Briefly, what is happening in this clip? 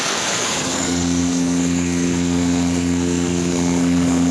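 Airman PDS90S diesel screw air compressor.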